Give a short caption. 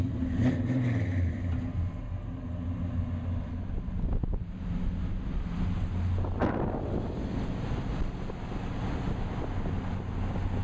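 Fuel-injected 7.4-litre (454) Vortec V8 of a 1970 Chevelle running through headers: steady idle with several throttle blips that rise and fall in pitch.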